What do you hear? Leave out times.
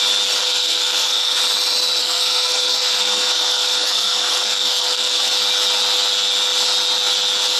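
Angle grinder running steadily at full speed as it grinds a concrete floor to remove the cement laitance, a constant high motor whine over the grinding noise.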